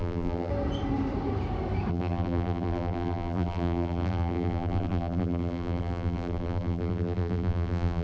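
SMRT C151B metro train slowing into a station, heard from inside the car: steady running rumble of the wheels on the track with a faint traction-motor whine that slowly falls in pitch as the train brakes.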